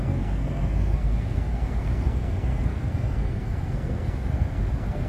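City street ambience: a steady low rumble of road traffic, with indistinct voices of people nearby.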